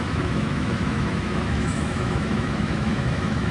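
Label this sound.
ambient noise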